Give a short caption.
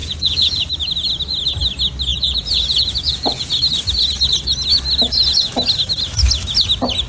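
Newly hatched chicks peeping without pause, many short high-pitched falling cheeps overlapping.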